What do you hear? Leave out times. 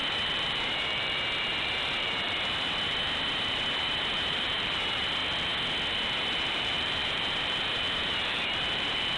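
E-sky Big Lama coaxial electric RC helicopter in flight, heard from a camera mounted on board: a steady high motor whine over loud rotor wash and wind rush.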